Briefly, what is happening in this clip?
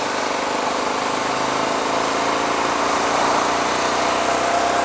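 Hyosung GT125R's small 125 cc V-twin engine running under way.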